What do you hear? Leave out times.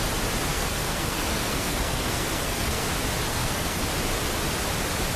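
Pink noise speaker-test signal: a steady, even hiss alternating between the left and right stereo channels, broken by three very short gaps.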